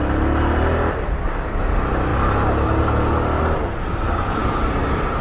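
Motorcycle engine pulling the bike along, its pitch climbing twice as it accelerates through the gears, over a steady rumble of wind and road noise on the camera mic.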